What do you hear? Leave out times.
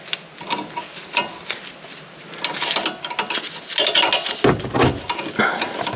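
Metal clicks and short scrapes of a box-end wrench and Allen key working loose the upper nut of a front sway bar end link, irregular.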